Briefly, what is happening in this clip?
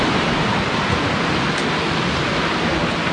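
Sea water surging and echoing in a rocky cleft.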